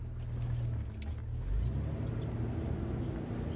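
Open-sided pink tour Jeep driving along a dirt 4x4 trail: a steady low engine and drivetrain rumble, with a few faint clicks and rattles.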